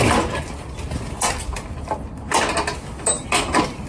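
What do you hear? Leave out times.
Irregular metal clunks, knocks and scrapes as an old gas-fired boiler with its sheet-metal jacket is shifted and handled by hand.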